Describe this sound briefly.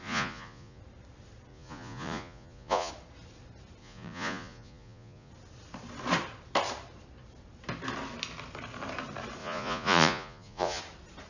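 Drywall taping knife spreading all-purpose joint compound across a ceiling in skim-coat strokes, with the knife scraping against the mud pan.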